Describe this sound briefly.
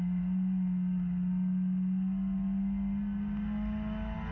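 Dirt-track race car engine heard from inside the cockpit at racing speed. Its pitch climbs steadily along each straight and drops sharply into each turn, three laps' worth, with bursts of rattling clatter through the car in the corners.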